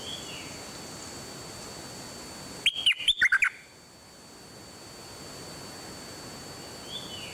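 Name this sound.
songbird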